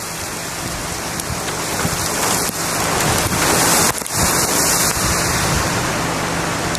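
Steady rain falling, with a few sharp drop hits close to the microphone.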